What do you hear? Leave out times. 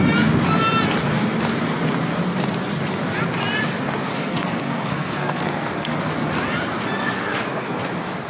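Outdoor street ambience: a steady low hum of road traffic.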